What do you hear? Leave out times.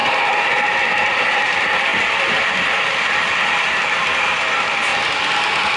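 Broadway Limited model steam locomotives, a Union Pacific Big Boy and a Challenger, running on a model railroad's track loops. Their gearing and wheels on the rails make a steady mechanical clatter.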